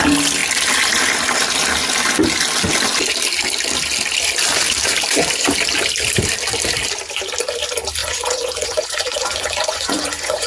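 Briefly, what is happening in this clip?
Liquid poured from a bucket over crushed fruit in a fruit press's perforated drum, with juice trickling out into a tub below. A few sharp knocks come as the press plate, wooden blocks and bottle jack are set on top.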